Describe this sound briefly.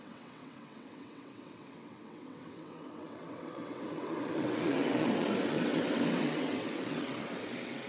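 A field of Sr. Champ 425 kart engines racing on a dirt oval under green.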